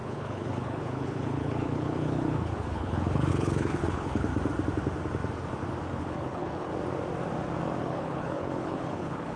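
Road traffic rumbling steadily, with a motor vehicle passing close about three and a half seconds in, its engine pulsing rapidly.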